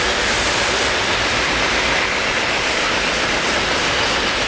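O-gauge model trains running on three-rail track, a steady rolling rumble and hiss of wheels and motors.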